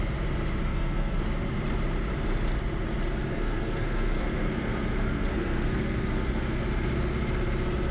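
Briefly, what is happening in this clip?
Fiat 80-90 DT tractor's four-cylinder diesel engine running steadily as the tractor drives along a gravel road, heard from inside the cab.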